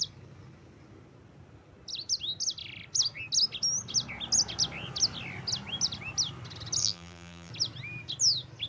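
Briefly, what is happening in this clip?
Caged sanger finch singing.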